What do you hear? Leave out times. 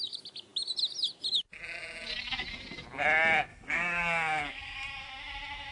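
A run of farm-animal calls.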